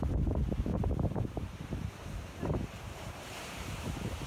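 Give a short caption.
Ocean surf washing and breaking against a rocky shore, with wind buffeting the microphone in irregular low gusts.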